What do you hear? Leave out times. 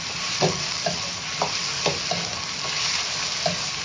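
Chicken pieces sizzling steadily in a hot wok as they are stir-fried until the meat turns white all over.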